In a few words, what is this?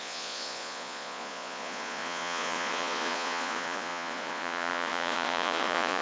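traffic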